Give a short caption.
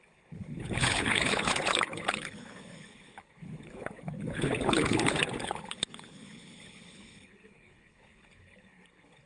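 Scuba diver breathing underwater through a regulator.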